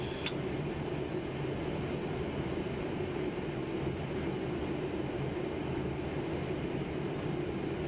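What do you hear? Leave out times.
Steady rushing noise on the flight deck of a Boeing 777-300ER in flight on approach.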